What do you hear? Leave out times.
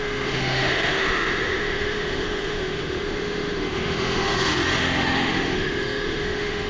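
Small Honda dirt bike's single-cylinder four-stroke engine held flat out at a steady pitch, at its top speed.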